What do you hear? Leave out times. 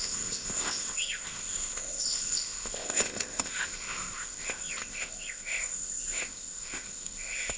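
Tropical riverside forest insects and birds.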